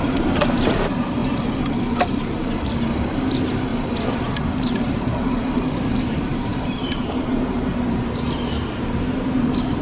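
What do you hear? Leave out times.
Small birds chirping here and there in short, high, falling notes, over a faint steady low hum.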